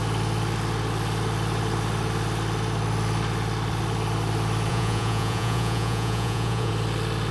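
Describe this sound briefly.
Mini skid steer's engine running steadily at a constant speed.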